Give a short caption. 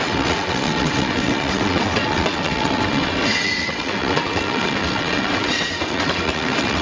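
Empty open-top gondola cars of a freight train rolling past close by: a steady loud noise of steel wheels on rail, with a few sharp knocks and faint thin high squealing tones.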